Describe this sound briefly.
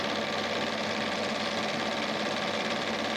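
Standard 8 cine projector running: a steady mechanical whirr with constant hum tones that never change in level.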